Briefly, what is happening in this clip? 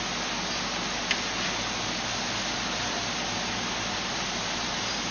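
Steady rushing background noise of a small lab room.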